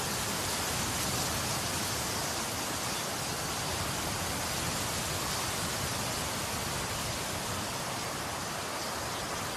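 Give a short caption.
Strong wind.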